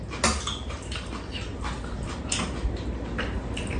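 Close-up eating sounds: chewing and mouth noises, with spoons lightly clicking and scraping against bowls in a string of short, irregular ticks.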